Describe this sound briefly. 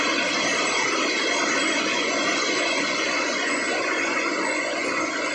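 High-speed paper slitter-rewinder running steadily, slitting a wide paper web into narrow strips and winding them onto rolls: an even mechanical drone overlaid with several steady whining tones.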